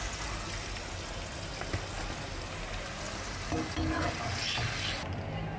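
Potato slices deep-frying in hot sunflower oil: a steady sizzle, with a light tap about two seconds in and a short clatter about four seconds in. The sizzle drops away near the end.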